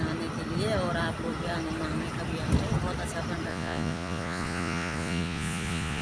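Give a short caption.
Steady road and engine noise heard from inside a moving car's cabin at highway speed.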